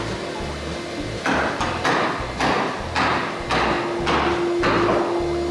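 Hammer blows on a wooden hull plank, a run of about eight evenly spaced taps at roughly two a second, driving a new bottom plank forward into place.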